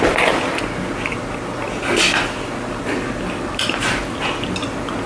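A person biting into and chewing a sheet of paper towel, giving a few soft, scattered crackles and rustles of paper in the mouth.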